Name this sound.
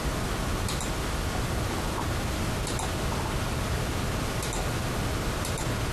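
computer mouse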